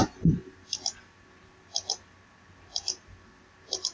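Computer mouse button clicked four times, about once a second, each click a short press-and-release pair, while the giveaway rounds are advanced one by one.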